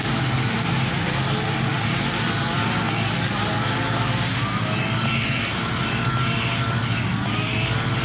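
A motor running steadily at moderate level, with a whine that glides up and down in pitch over a constant low hum.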